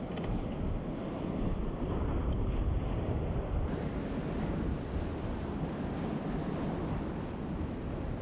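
Surf breaking and washing over a rocky shoreline, with wind buffeting the microphone in a steady low rumble.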